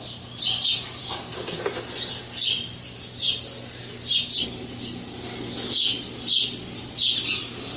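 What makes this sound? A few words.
bird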